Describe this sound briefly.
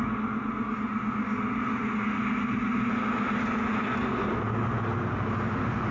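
Road traffic: a steady rush of vehicles passing on the road.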